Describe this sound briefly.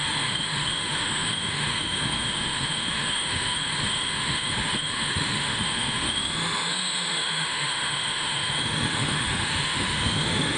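Hexacopter's electric motors and propellers whining steadily in flight, the pitch rising and falling as the motors speed up and slow down.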